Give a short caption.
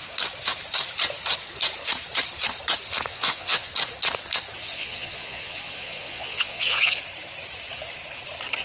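Wooden pestle pounding a salt-and-chilli sauce mixture in a coconut-shell bowl.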